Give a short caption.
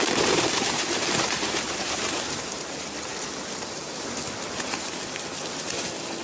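A flock of feral pigeons feeding close by, cooing, with two loud flurries of wing flapping.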